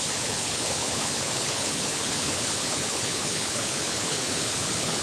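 Several cascades of Hogenakkal Falls pouring over rocks and a weir into the river: a steady, even rush of falling water.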